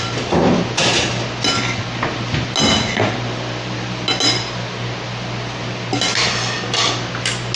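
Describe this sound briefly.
Two metal serving spoons tossing salad in a glass bowl, clinking against the glass and each other in uneven bursts, each clink ringing briefly.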